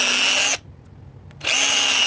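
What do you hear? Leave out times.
Cordless drill boring pilot holes into a wooden workbench leg.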